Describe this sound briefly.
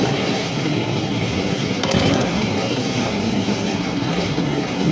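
Bus engine and road noise heard from inside the cabin: a steady drone, with a few brief knocks or rattles.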